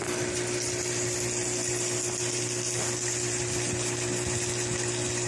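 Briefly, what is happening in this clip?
Aquarium sponge filter bubbling steadily, with the constant low hum of its electric air pump underneath.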